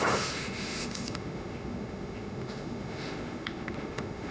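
Paper page of a picture book being turned by hand: a short swish at the start, then faint paper rustling and handling with a small sharp click about three and a half seconds in.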